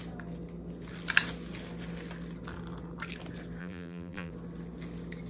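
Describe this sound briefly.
Plastic makeup packaging of a blush compact being handled and opened: faint rustling and small clicks.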